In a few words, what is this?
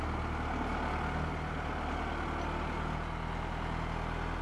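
roller engine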